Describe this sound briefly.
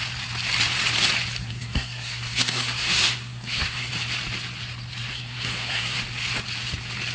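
Beet leaves and stems rustling in waves as the plants are handled and pulled, with a few faint snaps, over a steady low hum.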